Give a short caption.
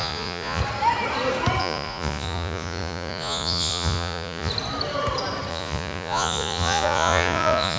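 Echoing gym sounds during a basketball game: voices of players and spectators calling out, with a basketball bouncing on the hardwood court.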